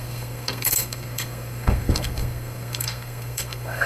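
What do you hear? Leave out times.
Small socket ratchet and screws on a Delco alternator's rear housing: scattered light metallic clicks and taps.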